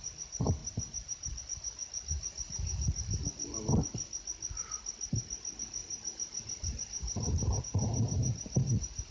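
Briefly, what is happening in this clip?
Cricket singing a steady, high, continuous trill, over irregular low thumps and rumbles.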